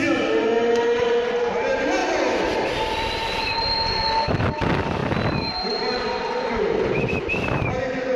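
Voices calling out in long drawn-out tones, echoing in a large hall over a steady crowd din, with a few sharp knocks about four and a half seconds in.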